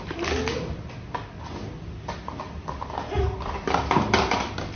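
Irregular knocks, clicks and rustles from a small cardboard blind box and its foil wrapper being handled and shaken.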